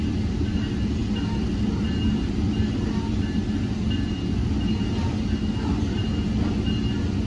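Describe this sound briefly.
Steady rumble of a moving Tri-Rail commuter train, heard from inside a coach.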